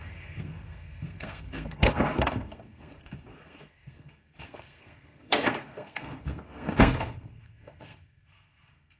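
Caboose end door being opened and pulled shut: several loud clunks and knocks of the door and its latch, the loudest about two, five and a half and seven seconds in.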